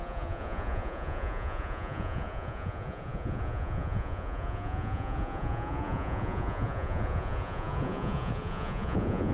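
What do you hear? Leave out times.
Wolf Warrior electric scooter riding at speed: wind rumbles on the chest-mounted microphone over steady road noise from the tyres.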